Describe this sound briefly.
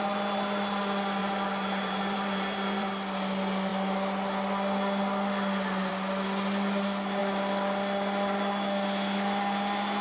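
DeWalt random orbital sander running steadily against a rusty steel truck frame, a constant motor whine. It is sanding the old frame down to bare metal ahead of rust treatment and repainting.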